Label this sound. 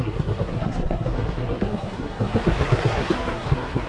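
engine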